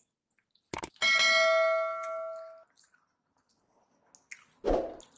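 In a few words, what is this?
plate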